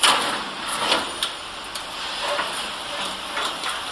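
Metal knocks and scrapes of a packaging-machine conveyor tail frame being handled and set into place at the wrapping machine's infeed: a loud knock just after the start, another about a second in, then lighter knocks.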